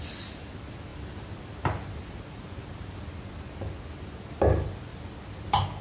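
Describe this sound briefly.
Stainless-steel rolling pin rolling papadam dough on a floured wooden board.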